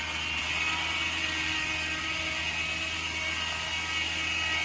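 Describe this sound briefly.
Foley Belsaw circular sawmill blade ripping through a large pine log, a high ringing whine in the cut over the steady drone of the engine driving the mill.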